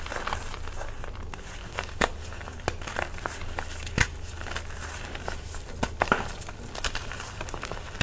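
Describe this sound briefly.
Reformed gym chalk crushed and crumbled by hand: dry chalk chunks crunching and crackling as they break, with powder and grit sifting through the fingers in a steady stream of small crunches.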